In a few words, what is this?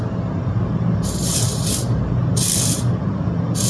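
servo motor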